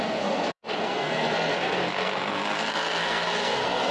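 Busy street traffic: a steady wash of vehicle engines and road noise, cut off completely for a moment about half a second in.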